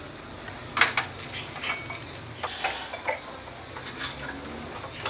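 A few scattered clinks and clatters of dishes and utensils being handled, with a low steady hum underneath.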